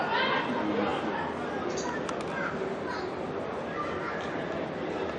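Stadium ambience: scattered shouts and chatter from spectators and players over a steady murmur.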